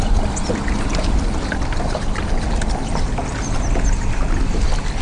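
Water lapping and splashing against a fishing boat's hull over a steady low rumble, with a few faint clicks.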